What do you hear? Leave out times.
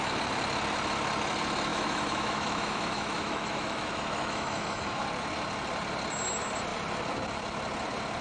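Steady, loud drone of heavy truck engines running at idle, with a constant hiss over it.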